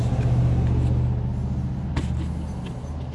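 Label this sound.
vehicle engine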